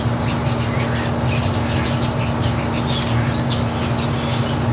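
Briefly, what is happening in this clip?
Wading birds in a nesting rookery calling all the time, many short overlapping squawks and chatter, over a steady low hum.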